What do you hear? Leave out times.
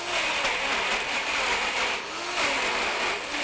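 NutriBullet personal blender running loud and steady, its motor and blade churning a thick smoothie with frozen spinach; the owner fears the blender is on its last leg.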